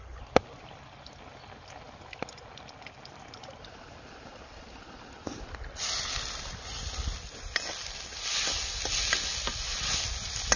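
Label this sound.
frying food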